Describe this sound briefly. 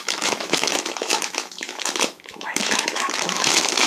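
Plastic snack bags crinkling and rattling, handled and shaken close to the microphone in a continuous crackle with short pauses.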